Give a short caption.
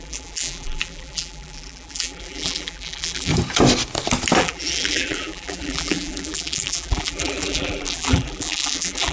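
Plastic shrink-wrap being torn open and pulled off a Blu-ray case, crinkling and crackling, with scattered sharp snaps and taps as the case is handled.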